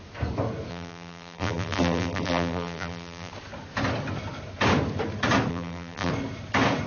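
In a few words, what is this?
rice thresher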